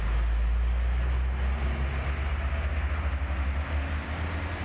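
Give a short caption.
Heavily loaded diesel trucks labouring uphill, with a steady low engine drone and tyres hissing on the wet road.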